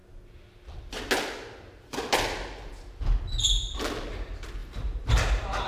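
Squash rally in an enclosed court: sharp cracks of racket on ball and ball on wall, about a second or two apart, each ringing briefly in the court, with heavy thudding footsteps on the wooden floor. A short shoe squeak sounds about three seconds in.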